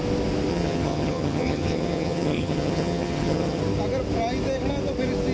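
Portable dust collector's electric motor and blower running with a steady hum, with several steady tones held throughout, under background chatter of voices.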